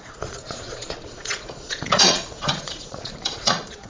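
Eating at a table: scattered light clicks and clinks on ceramic plates, with biting and chewing, the sharpest click about two seconds in.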